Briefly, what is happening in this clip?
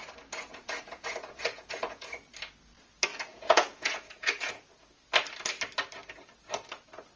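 Small screwdriver unscrewing screws from a PlayStation 3's plastic case: a steady run of irregular clicks, ticks and scrapes from the tip in the screw heads and the hard plastic shell being handled, with a few louder single clacks.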